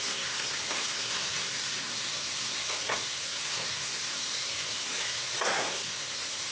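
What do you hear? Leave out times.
Chicken and mushrooms sizzling steadily in a multicooker's non-stick bowl on its frying mode.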